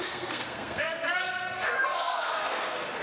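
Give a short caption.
People talking and laughing off the microphone, with a few sharp knocks.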